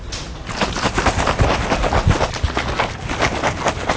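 Rapid, light footsteps on a hard floor: a quick run of clicks and knocks starting under a second in, with a few heavier thumps.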